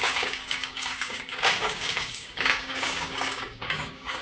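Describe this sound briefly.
Plastic food packaging crinkling and rustling in dense irregular bursts as it is torn open and handled.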